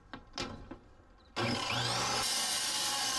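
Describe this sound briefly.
A few light knocks and clicks as a corded circular saw is set against a sheet of half-inch plywood.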